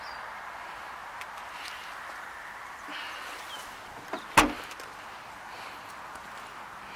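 Vauxhall Corsa hatchback tailgate shut once with a single thud about halfway through, a light click just before it, against a steady background hiss.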